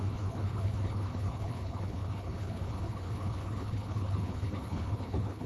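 Front-loading washing machine running a wash cycle: a steady low motor hum as the drum turns with water and laundry inside.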